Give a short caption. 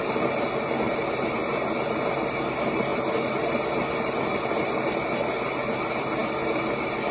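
Fidget spinner spinning steadily on its ball bearing: a faint, even whir with a hiss.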